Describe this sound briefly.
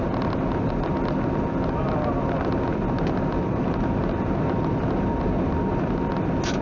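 Steady engine and road noise inside a moving truck's cab at highway speed, with a faint steady whine.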